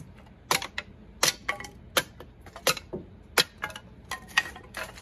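A hatchet splitting kindling off a board on a wooden chopping block: about eight sharp chops, one roughly every three-quarters of a second, each followed by the lighter clatter of a split stick.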